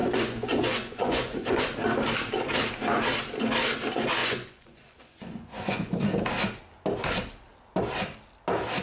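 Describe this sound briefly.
Metal hand plane taking shavings off a wooden board in repeated push strokes.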